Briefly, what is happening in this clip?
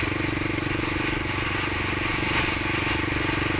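Honda XR650L single-cylinder four-stroke engine of a street-legal three-wheeler running steadily under way at cruising speed.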